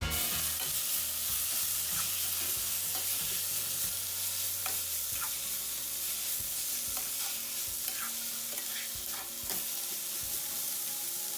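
Sliced onions frying in coconut oil in a nonstick pan: a steady sizzle that starts suddenly about half a second in, with scattered taps and scrapes of a spatula stirring them.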